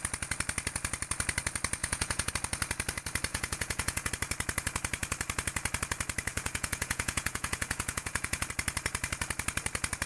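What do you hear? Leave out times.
Diesel engine running steadily at a rapid, even beat, chugging without change in speed or load.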